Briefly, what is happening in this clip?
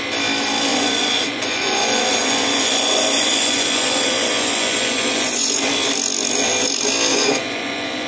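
Steel turning tool cutting into spinning wood on a lathe: a steady hissing scrape as the blade shaves the wood.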